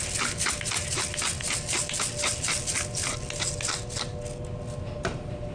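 Pepper mill being twisted to grind black pepper: a fast run of crunchy clicks that stops about four seconds in.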